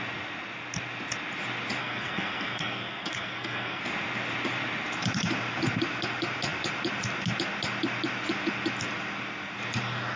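Computer keys clicking: a few scattered clicks, then a quick even run of about five clicks a second from about four and a half seconds in, over a faint steady hiss.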